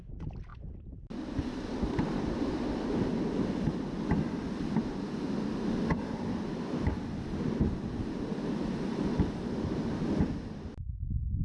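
A plastic ice-fishing sled dragged over snow-covered ice: a loud, steady scraping hiss with scattered knocks from the gear rattling inside. It starts suddenly about half a second in, after some low wind rumble on the microphone, and cuts off sharply near the end.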